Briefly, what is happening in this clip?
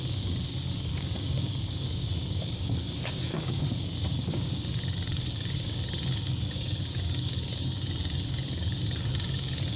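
A steady low mechanical hum throughout, with scattered light taps and clicks.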